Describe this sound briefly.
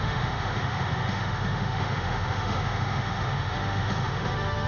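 Bench drill press running with a steady low hum as its twist bit drills a hole through a bent aluminium bar clamped in a vise.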